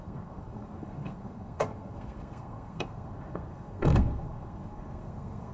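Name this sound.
car engine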